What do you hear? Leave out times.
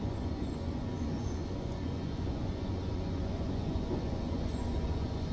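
Hanseon HS200(M) step escalator running under a rider: a steady, loud mechanical running noise with some squealing, which the owner counts as a small fault in a new installation.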